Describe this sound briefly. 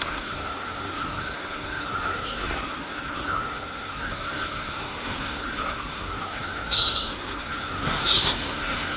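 Forest ambience.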